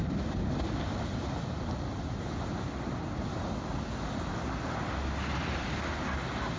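Ocean surf: waves breaking and washing up the shore, with a heavier crash just after the start, and wind buffeting the microphone.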